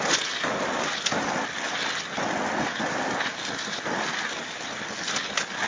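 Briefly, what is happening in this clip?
A few faint taps.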